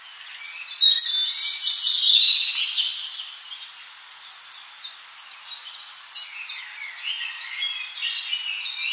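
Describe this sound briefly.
High-pitched chirping and twittering in irregular bursts.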